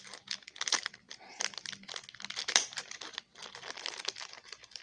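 Small clear plastic packaging crinkling and rustling as it is handled and unwrapped in the hands, in quick irregular crackles that die away near the end.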